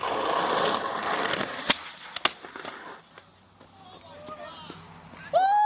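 Skateboard wheels rolling loudly over rough concrete, then two sharp board clacks about half a second apart, around one and a half seconds in. Near the end a person lets out a loud call whose pitch rises and then falls.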